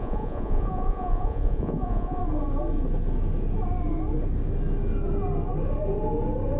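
Onboard running sound of a Tokyu 9000 series electric train with early Hitachi GTO-VVVF inverter traction, with a steady rumble under wavering pitched whines. From about five and a half seconds in, a rising whine from the GTO inverter and traction motors climbs steadily as the train accelerates.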